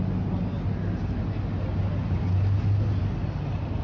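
An engine running at low speed, a steady low hum that grows a little louder about two and a half seconds in, then eases off.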